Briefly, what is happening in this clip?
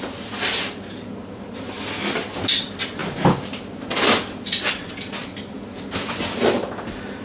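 Large cardboard box being handled and opened: irregular rustling and scraping of cardboard, broken by several sharper knocks and scrapes.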